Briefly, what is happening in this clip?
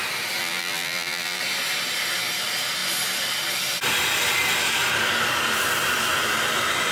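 Plumber's gas torch burning steadily while heating a copper pipe joint for soldering, a continuous rushing noise of the flame.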